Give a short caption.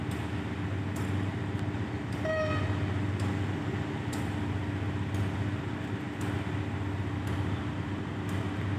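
Steady low rumble of a distant diesel-electric train locomotive approaching.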